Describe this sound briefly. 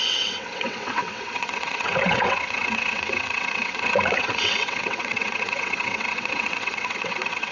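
Scuba regulator breathing heard underwater.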